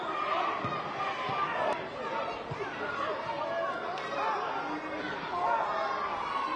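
Several voices talking and calling out over one another during live football play, with two brief sharp knocks about one and a half and three and a half seconds in.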